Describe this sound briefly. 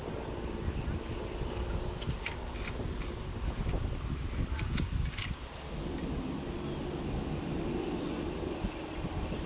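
Wind buffeting the camera microphone on the kayak's bow, a steady low rumble, with a few light clicks scattered through it.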